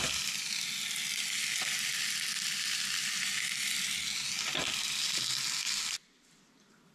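Whole dorado sizzling on the hot plates of a Tefal OptiGrill contact grill: a steady hiss with scattered crackling pops. It cuts off suddenly about five and a half seconds in.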